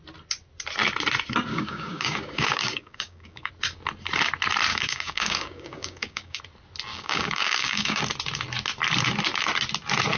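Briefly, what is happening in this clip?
Plastic potion packet crinkling and rustling in bursts as it is cut open with scissors and squeezed and shaken empty over a plastic toy bottle, with quiet pauses between the bursts.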